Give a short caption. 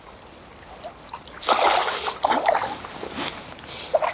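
Hooked smallmouth bass thrashing at the water's surface in irregular bouts of splashing.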